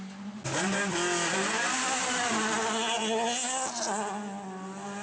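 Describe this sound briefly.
Rally cars driven hard past the roadside, engines revving up and dropping at gear changes in several loud passes, one after another.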